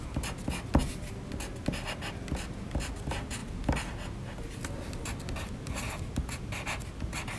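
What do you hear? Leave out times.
Caran d'Ache Luminance colored pencil writing on sketchbook paper: a faint run of short scratchy strokes as letters are formed, with a few sharper ticks where the tip comes down on the page.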